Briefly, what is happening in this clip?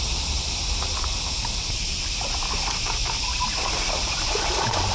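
Steady insect chorus, an even high buzz, over a low rumble, with a few faint clicks and knocks.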